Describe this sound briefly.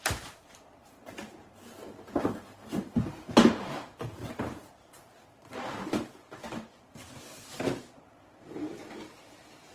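Scattered knocks, clacks and short rustles of objects being handled and set down in a small room.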